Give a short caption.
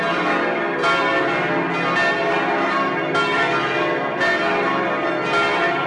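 Several large bronze church bells of St. Stephan, Karlsruhe, ringing together in a New Year peal, heard close up inside the belfry. Their clapper strikes overlap continuously, with a dense, uneven rhythm over the bells' sustained hum.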